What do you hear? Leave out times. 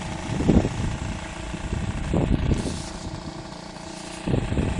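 Peugeot Speedfight 2 scooter's two-stroke engine running under way, its pitch rising and falling as it speeds up and slows.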